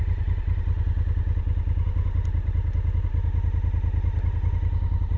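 Honda Africa Twin's parallel-twin engine running steadily with an even, rhythmic chug as the bike is ridden across grass.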